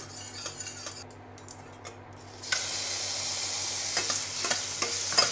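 A spatula scrapes lightly in a stainless steel pan of oil. About two and a half seconds in, prawns rubbed with salt and turmeric drop into the hot oil and start sizzling loudly, with the spatula clacking against the pan as they are stirred.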